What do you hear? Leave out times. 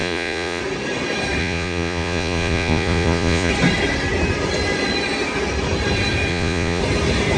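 Freight train of tank cars rolling steadily past a grade crossing: loud, continuous wheel-on-rail noise with a steady high-pitched squeal from the wheels.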